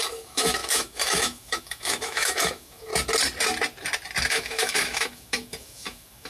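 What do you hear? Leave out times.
Nickel-plated metal parts of a Hasag 351 L petrol pressure lamp clicking and clinking as they are handled and fitted together.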